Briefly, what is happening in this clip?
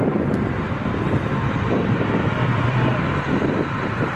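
M2A3 Bradley Fighting Vehicle driving over rough ground, its diesel engine running with a steady low hum under a rough, rattling rumble from the moving tracked vehicle.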